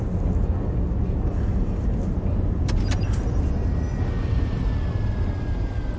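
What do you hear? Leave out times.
Steady low rumble of a submarine's interior.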